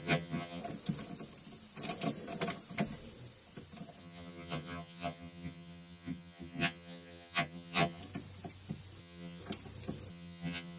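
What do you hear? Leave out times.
Scattered knocks, clicks and rattles as a wooden bowl blank and a metal chuck key are handled at a stopped wood lathe, with the key turning the scroll chuck's jaws. A few knocks are much louder than the rest.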